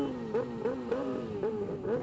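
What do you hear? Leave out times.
Motorcycle engines revving, rising and falling in pitch.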